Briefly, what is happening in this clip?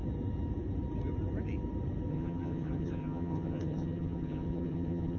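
Steady, loud cabin noise of an airliner climbing after takeoff: engine and airflow roar heard from inside the cabin, with a faint steady whine over it.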